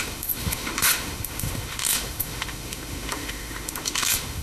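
Sharp metallic clinks, about four of them roughly a second apart and the last the loudest, as steel cap screws are backed out of a Harley-Davidson Twin Cam's cam cover and handled against the tool and the cover.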